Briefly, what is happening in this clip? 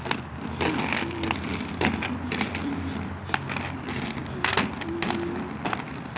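Inline skate wheels rolling on rough asphalt: a steady low rumble with scattered clicks and scrapes from the strides.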